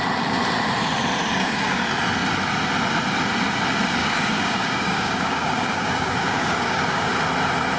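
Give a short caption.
New Holland CX 7.90 combine harvester threshing maize with an eight-row Dominoni corn header: a loud, steady machine noise with a high whine.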